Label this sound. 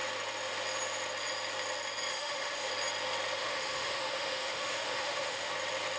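belt grinder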